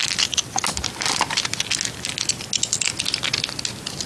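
Handling noise from a phone being carried: irregular rustling and many small clicks as a hand and clothing brush against the microphone.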